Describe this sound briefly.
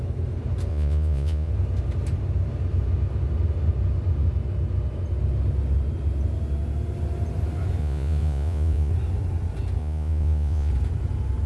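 Volvo B7TL bus's 7.3-litre D7C diesel engine heard from inside the passenger saloon.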